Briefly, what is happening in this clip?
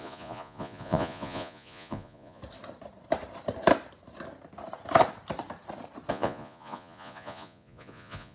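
Paper and foil packaging crinkling and tearing as a sealed mega box of trading cards is opened and its packs are pulled out.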